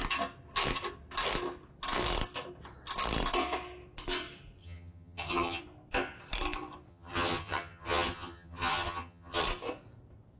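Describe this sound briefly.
Socket ratchet cranked back and forth in short, even strokes, its pawl clicking on each stroke, as a nut is run down onto a footrest mounting bolt.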